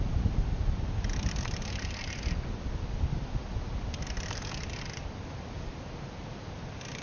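Baitcasting fishing reel being worked against a hooked fish, with three short hissing bursts of about a second or less each, over a low wind rumble on the microphone.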